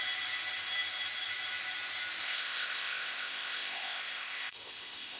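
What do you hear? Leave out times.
Angle grinder running its disc against a steel bar clamped in a vise, a steady whine over a loud grinding hiss.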